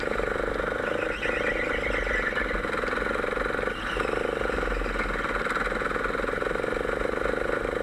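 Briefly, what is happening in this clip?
Go-kart engine running hard at racing speed, heard from on board: a steady, loud note that drops briefly a few times as the throttle is lifted for corners. Faint high squeals come in around the corners.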